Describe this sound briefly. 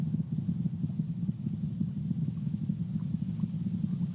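Falcon Heavy rocket's engines heard from the ground during ascent: a steady, low, rough rumble.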